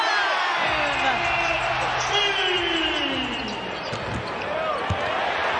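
Basketball arena sound during play: steady crowd noise with short, high sneaker squeaks on the hardwood court and scattered shouts.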